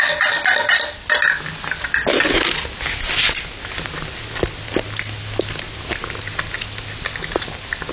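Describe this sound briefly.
A cat eating from its food dish.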